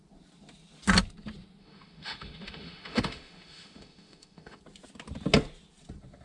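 Hand-work noises at the metal shifter base plate in a VW GTI's centre console: four sharp clicks or knocks, about two seconds apart, with faint rustling and handling between them.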